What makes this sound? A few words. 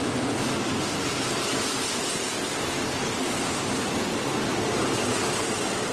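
freight train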